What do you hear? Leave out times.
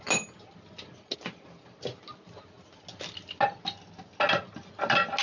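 Steel gears and main shaft of a Tata 407 GB-20 gearbox clinking and clanking against each other and the cast gearbox casing as the shaft assembly is handled and set into the casing by hand. Sharp metallic knocks come at irregular intervals.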